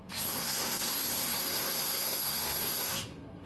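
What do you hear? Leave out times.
Electric wood router motor running at full speed with a steady high whine.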